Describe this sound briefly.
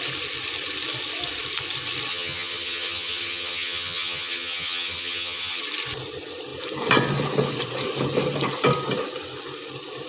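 Tomato and onion masala sizzling in ghee in a metal pot, a steady hiss.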